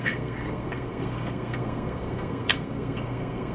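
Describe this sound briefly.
Eating sounds: a plastic fork clicking against a plastic takeout container.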